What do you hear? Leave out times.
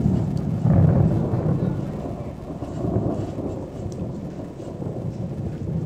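Thunder rolling over steady rain in a strong thunderstorm.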